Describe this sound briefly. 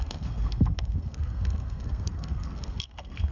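Wood campfire crackling, with irregular sharp pops over a steady low rumble.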